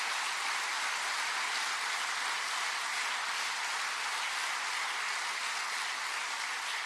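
Audience applause, steady and loud.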